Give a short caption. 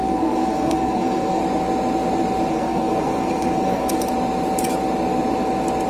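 An electric motor running steadily with a constant whine and hum.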